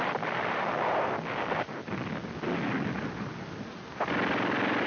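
Battle sound on an old war-film soundtrack: a dense rumbling noise of distant explosions and gunfire, with a few sharp cracks near the middle. About four seconds in it turns louder and steadier.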